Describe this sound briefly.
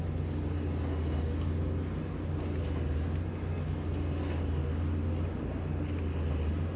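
Steady low drone of the hydraulic machinery running a Giken Silent Piler, a press-in sheet pile driver.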